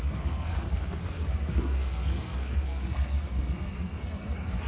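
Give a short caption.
Wind buffeting the phone's microphone with a low rumble, over small waves washing on the rocky shore.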